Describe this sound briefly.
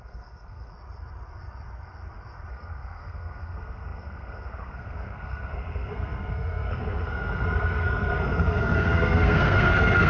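Electric train approaching.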